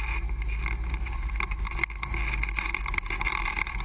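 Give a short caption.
Quad ATV's engine running steadily while riding a dirt trail, heard close from a camera mounted on the machine.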